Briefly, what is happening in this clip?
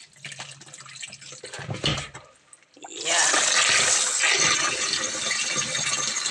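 Irregular splashes and knocks as a plastic tub of soaked beans is handled at a sink.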